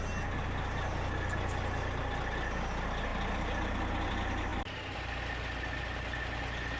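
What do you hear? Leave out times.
Diesel semi-truck engine idling steadily, just started after its batteries were charged overnight.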